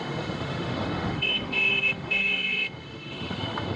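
Vehicle horn honking twice in quick succession about one and a half seconds in, each blast under a second long. Under it is the steady running noise of vehicle engines and road traffic, with a fainter horn sounding on and off.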